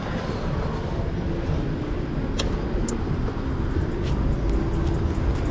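BMW superbike's inline-four engine with Akrapovič exhaust running steadily at low revs, with no revving, and two sharp ticks a little past the middle.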